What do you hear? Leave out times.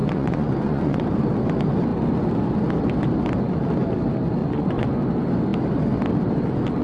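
Steady engine, tyre and wind noise inside a police cruiser at highway speed during a pursuit.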